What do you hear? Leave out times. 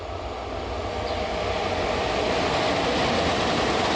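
ET22 electric freight locomotive hauling a long train of open coal wagons, approaching and passing.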